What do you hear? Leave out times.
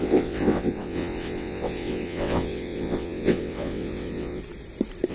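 Raw chicken pieces tipped from a steel bowl onto a banana leaf: scattered soft knocks and leaf crackle over a faint hiss.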